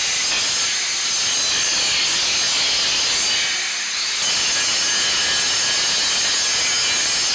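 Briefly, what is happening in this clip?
Handheld angle grinder with its disc grinding steel square tubing: a loud, steady high whine with a hiss of the disc on metal.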